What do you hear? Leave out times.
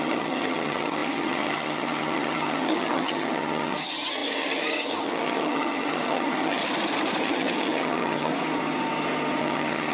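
Forestry harvester at work: a steady engine and hydraulic drone as the harvester head feeds and delimbs a felled tree.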